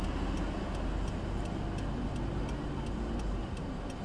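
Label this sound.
car horn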